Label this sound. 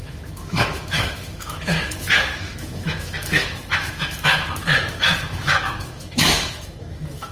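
dog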